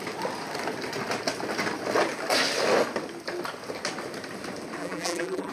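Plastic wheels of children's pedal ride-on toys rolling and rattling over rough concrete, with a couple of louder knocks near the middle.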